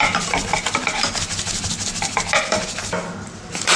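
Stainless-steel wire whisk stirring chocolate powder into runny cake batter in a bowl, its wires clicking irregularly against the bowl's side, with a louder knock near the end.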